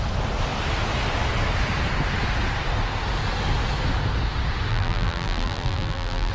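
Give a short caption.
Wind rumbling on a bicycle-mounted action camera's microphone, with the steady wet hiss of tyres rolling over rain-soaked brick paving.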